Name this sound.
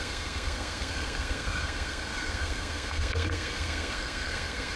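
camera handling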